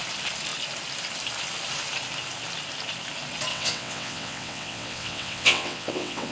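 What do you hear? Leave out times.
Blended spinach paste sizzling on sautéed onions and tomato in hot ghee in a wok, a steady hiss.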